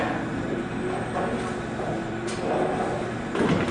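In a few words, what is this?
bowling pins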